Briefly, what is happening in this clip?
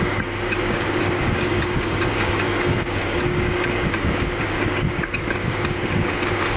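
A steady low machine hum with a dense run of small irregular scratching and ticking over it, fitting a small hand tool scraping at the grinder's cast-iron housing.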